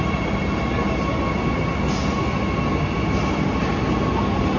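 KRL Commuter Line electric train at the platform, giving off a steady electrical whine and hum over a rumble of running noise. A couple of short hisses come about two and three and a half seconds in.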